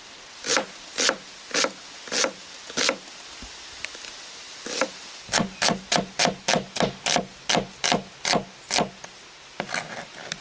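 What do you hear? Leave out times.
Knife chopping a peeled onion on a cutting board: a small cleaver-style kitchen knife strikes through the onion onto the board in sharp knocks. A few slower strokes come first.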